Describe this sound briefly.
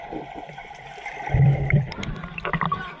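Waterpark water splashing and sloshing, with irregular louder splashes or knocks and indistinct voices in the background.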